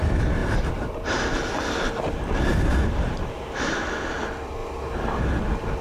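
Wind rumbling on the microphone, with a person's heavy breaths every two to three seconds.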